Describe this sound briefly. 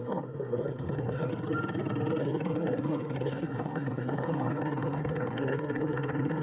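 Custom motorcycle engine running steadily.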